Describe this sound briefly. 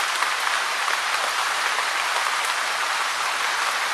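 Gentle, steady rain falling, an even patter of many small drops with no change in strength.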